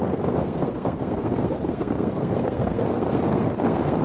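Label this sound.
wind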